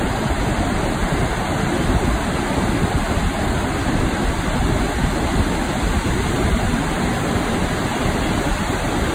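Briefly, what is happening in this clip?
Sea surf on a flat sandy beach: waves breaking offshore and shallow wash hissing in over the sand.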